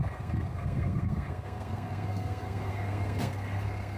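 Convection oven fan running with a steady low hum, with a single sharp click about three and a half seconds in.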